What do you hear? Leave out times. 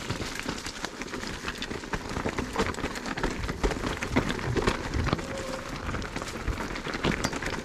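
Mountain bike rolling down a wet, rocky singletrack: a continuous rattle and crunch of tyres and frame over stones, with many small knocks.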